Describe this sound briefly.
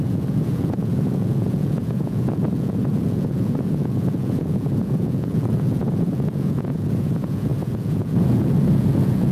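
Light aircraft's piston engine and propeller droning steadily, heard from inside the cabin with wind noise.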